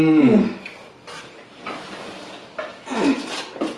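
A short voice sound that rises and falls in pitch at the start, then paper napkins rustling and crumpling as sticky hands are wiped, with light clatter of dishes and cutlery.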